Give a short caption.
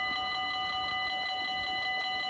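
Dutch level-crossing warning bell ringing rapidly and steadily as the half barriers come down.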